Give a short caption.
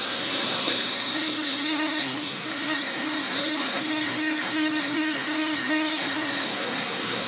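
Canister wet-and-dry vacuum cleaner running steadily with a constant motor hum, its hose sucking up debris from the floor.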